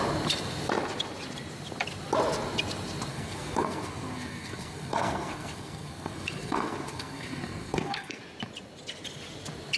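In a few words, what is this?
tennis rally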